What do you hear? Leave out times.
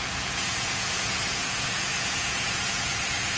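Stone bridge saw's water-cooled diamond blade cutting a block of Takine granite, running steadily: a motor hum under the hiss of the blade grinding through the stone.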